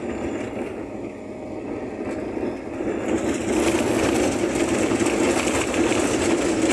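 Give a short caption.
Volkswagen Kombi van driving along a sandy dirt road: steady engine and road noise, heard from inside the van.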